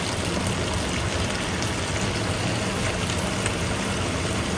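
Beef stir-frying in a nonstick pan: a steady sizzle as soy sauce is drizzled over the hot meat, with a low steady hum underneath.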